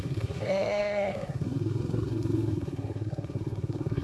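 ATV engine running steadily with an even pulsing beat. About half a second in, a single high cry lasting about a second sounds over it, rising and then falling in pitch.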